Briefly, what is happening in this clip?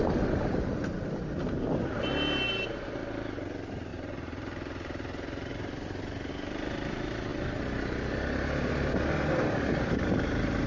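Hero Xpulse 200 motorcycle's single-cylinder engine running under way, heard from the rider's seat with wind and road noise.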